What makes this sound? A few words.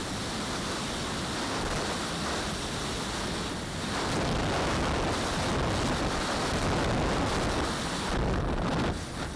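wind noise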